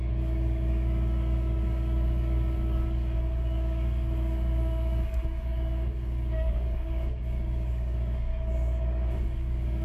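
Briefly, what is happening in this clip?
John Deere mini excavator's diesel engine running steadily, heard from inside the closed cab, as the boom and swing are worked.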